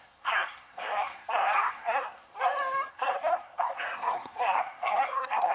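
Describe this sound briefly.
Rabbit beagles giving tongue on a running rabbit: rapid, overlapping barks and bays that go on almost without a break.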